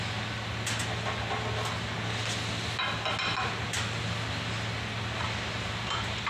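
Metal clicks and clinks of a wrench with a 15/16-inch socket working the cover bolts of a Viking F-1/F-2 dry pipe valve, several close together a little past two and a half seconds in, over a steady low hum. All sound cuts off suddenly about a second before the end.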